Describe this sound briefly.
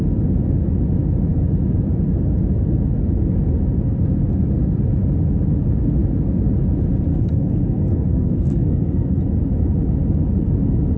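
Cabin noise of an Airbus A321neo climbing out just after takeoff. Its Pratt & Whitney PW1100G geared turbofans run at climb thrust, and airflow rushes past the fuselage, giving a loud, steady, deep rumble heard inside the cabin by the window. A faint steady whine sits above the rumble.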